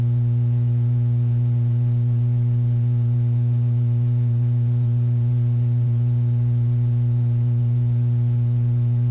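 Steady electrical mains hum with a buzz of overtones, unchanging throughout and with no crowd or other live sound under it.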